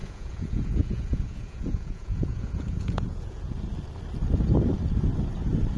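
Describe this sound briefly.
Wind buffeting the microphone of a moving motorcycle.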